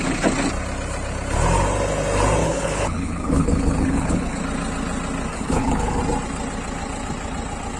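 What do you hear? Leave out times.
JCB 3DX backhoe loader's diesel engine running, its pitch rising and falling as it works, with a few sharp clanks.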